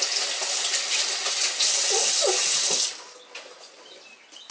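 Kitchen tap running in a steady gush for about three seconds, then shut off; a couple of light clicks near the end.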